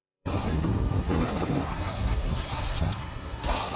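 Wind buffeting a GoPro's microphone as a downhill mountain bike rolls fast over a dirt trail: a heavy rumble with tyre and frame rattle and a sharp click about three seconds in. It starts after about half a second of silence.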